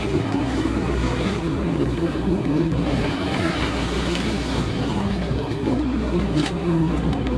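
Case skid steer's diesel engine running steadily, heard from inside the cab, with a steady droning tone and a few faint clicks in the second half.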